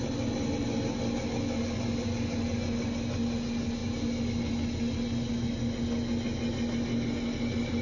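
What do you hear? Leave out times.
CNC metal spinning lathe running, its spindle turning a sheet-metal cone against a mandrel while the forming roller presses on it: a steady machine hum with a strong steady low tone.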